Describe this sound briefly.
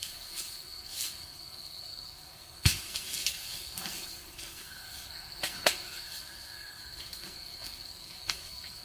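Insects droning in one steady high note, with scattered sharp knocks and snaps over it.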